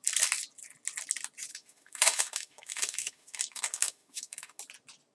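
Magic: The Gathering trading cards handled and flicked through by hand: a quick, irregular run of paper rustles and snaps that stops shortly before the end.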